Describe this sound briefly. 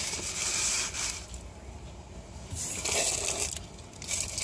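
Paper takeout bag rustling and crinkling as it is handled, in irregular bursts over a steady low rumble.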